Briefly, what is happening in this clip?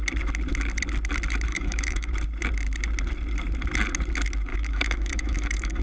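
Mountain bike rolling over ice and hard-packed snow: a constant low wind rumble on the microphone, with frequent small knocks and rattles as the bike goes over bumps.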